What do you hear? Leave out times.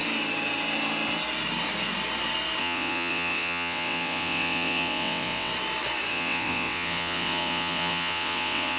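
G-Tech Air Ram 2 cordless upright vacuum cleaner running continuously over carpet, its high motor whine wavering slightly in pitch as it works.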